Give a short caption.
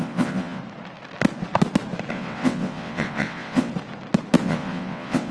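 Aerial fireworks bursting in quick succession.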